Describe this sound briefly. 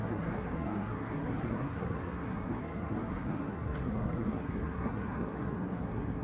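Class 345 Elizabeth line electric train running at speed, heard from inside the carriage: a steady rumble and rush of wheels on rail.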